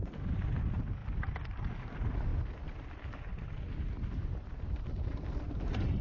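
Mountain bike riding over a rough rocky trail heard through a rider-mounted camera: wind buffeting the microphone over the rumble of the tyres, with frequent rattles and sharp clicks from stones and the bike.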